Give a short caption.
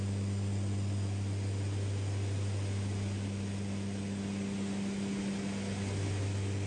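Light propeller aircraft's engine droning steadily, heard inside the cabin.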